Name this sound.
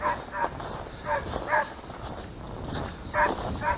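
dog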